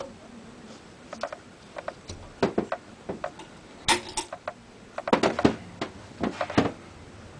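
Irregular sharp clicks and light knocks from a hand handling the Hunter ceiling fan around its switch housing. They bunch together a little past the middle.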